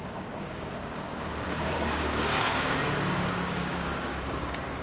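A road vehicle passing by: a low engine hum under a rush of noise that swells to a peak about halfway through and then fades.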